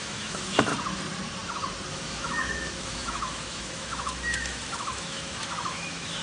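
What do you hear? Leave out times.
Dry twigs and leaves handled and snapping as a wood fire is kindled in a clay mud stove, with two sharp snaps early and light crackling.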